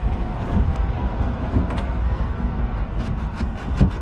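A Ram 1500 Classic headlight assembly being wiggled loose from its mounting: a few faint plastic clicks and knocks over a steady low rumble.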